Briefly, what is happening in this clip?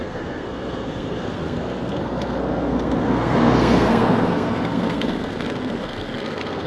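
Wind rushing over the microphone and tyre noise from a bicycle on the move, with a deep rumble.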